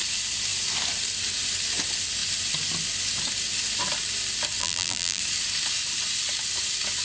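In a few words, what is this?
frying food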